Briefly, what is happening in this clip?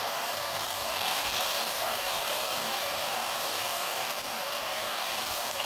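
Hot oil sizzling and crackling steadily as batter-coated cauliflower florets deep-fry in it.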